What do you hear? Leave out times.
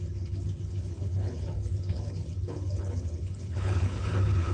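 Siemens WG56 iQ700 washing machine draining.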